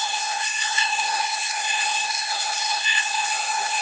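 Electric random orbital sander running with a faint, steady whine while sanding the head of an old claw hammer smooth.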